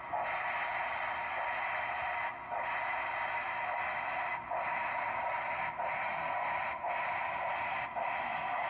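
On3 model steam locomotive running slowly along the track: a steady, quiet hiss with thin faint tones above it, broken by brief dips every second or two.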